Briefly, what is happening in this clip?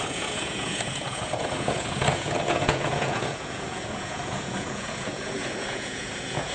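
Plastic Plarail toy trains and track clicking and clacking as they are handled and set down.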